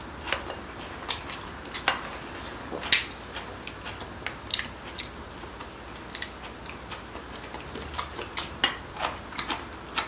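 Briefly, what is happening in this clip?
Eating at a table: wooden chopsticks and a wooden spoon clicking against ceramic bowls and plates at irregular intervals, with chewing between the clicks.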